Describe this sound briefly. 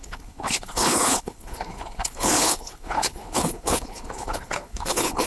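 Close-miked slurping of ramen noodles from chopsticks.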